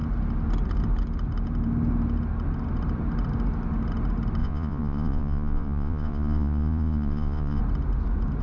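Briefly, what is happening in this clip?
BMW roadster on the move at steady speed: a constant engine drone over road and wind noise, with no rise or fall in revs.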